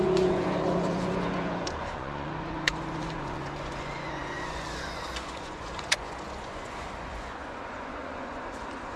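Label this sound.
tackle box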